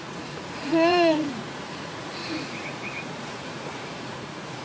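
A young child's short vocal sound, one rising-and-falling 'uhh' about a second in, made while he strains to climb. A fainter one follows a little later, with faint high chirps in the background.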